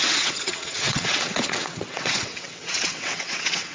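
Footsteps crunching through dry fallen leaves, an irregular run of crackles and rustles with the sharpest crunch about a second in.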